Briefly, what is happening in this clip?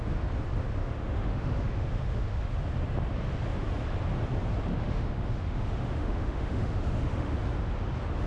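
Strong wind buffeting the microphone over the steady roar of rough sea surf.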